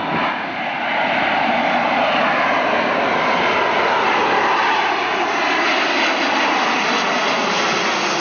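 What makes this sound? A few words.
jet airliner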